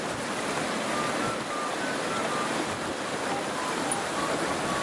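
Fast, shallow river rushing over rocks: a steady hiss of flowing water, with a run of faint, short high notes at changing pitch over it.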